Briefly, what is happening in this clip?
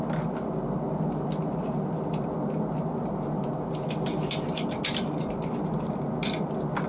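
Small plastic model-kit parts clicking and tapping as they are handled and pressed together, in scattered single clicks.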